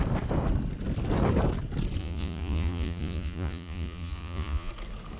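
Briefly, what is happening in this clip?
Wind buffeting the microphone and bicycle tyres rumbling over a dirt forest road while riding.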